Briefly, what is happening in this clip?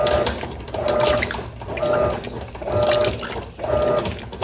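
Electrolux Turbo Economia 8.5 kg (LAC09) top-loading washing machine agitating a load in water.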